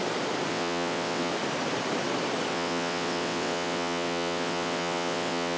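Mountain waterfall cascading over rock into a stony streambed: a steady, even rush of falling water.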